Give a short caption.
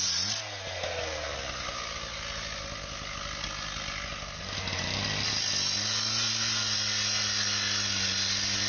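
Husqvarna K760 two-stroke petrol cut-off saw cutting through a steel axle tube at full throttle, its engine note steady under a loud high grinding hiss.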